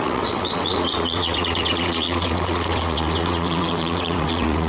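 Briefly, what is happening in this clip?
Mallard ducks quacking over a steady low rumble, with fast high twittering trills from small birds at times.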